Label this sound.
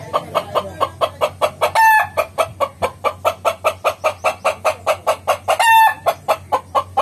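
chicken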